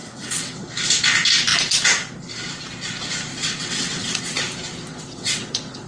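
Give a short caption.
Hard plastic parts of a Minelab Equinox 800 metal detector being handled and fitted together: the arm cuff is worked onto the shaft.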